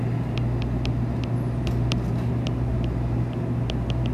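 Stylus tip ticking against an iPad's glass screen while handwriting, a few short ticks a second at an uneven pace, over a steady low hum.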